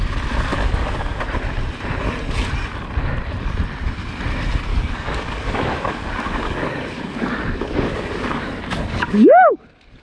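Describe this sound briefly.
Mountain bike descending fast on a dirt trail covered in dry leaves: the tyres rolling, with frequent knocks and rattles from the bike, under heavy wind noise on the microphone.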